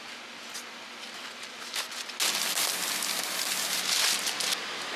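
Packaging being handled and unwrapped: quiet rustling at first, then louder crinkling and crackling with several sharp crackles from about two and a half seconds in, easing off near the end.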